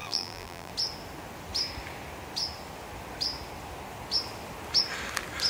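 A small bird calling faintly: a short, high note sliding down, repeated steadily about every three-quarters of a second, some eight times.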